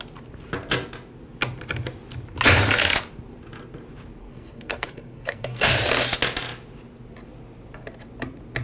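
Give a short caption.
Cordless electric screwdriver running in short spurts as it backs out the screws of a string trimmer's plastic rear engine cover.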